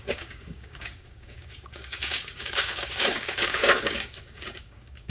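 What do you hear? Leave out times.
Foil wrappers of Bowman Platinum baseball card packs crinkling and tearing as they are opened by hand, in irregular bursts with short lulls between.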